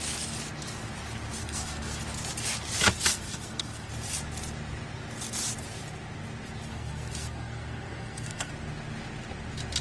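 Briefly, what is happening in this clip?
Rubber cargo liner being flexed and slid into place over a sheet of paper on the cargo floor: a few short knocks.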